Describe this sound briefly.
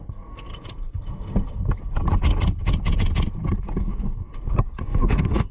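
Heavy breathing through a gas mask, loud and rough, mixed with many quick clicks and knocks.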